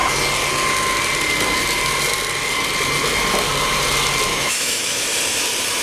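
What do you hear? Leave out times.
Cordless stick vacuum cleaner (iSuper VC1) switched on with a click of its power button, its motor spinning up to a steady high whine over the rush of suction air.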